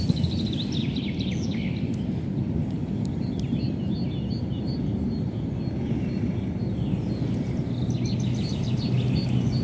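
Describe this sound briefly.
Songbirds singing.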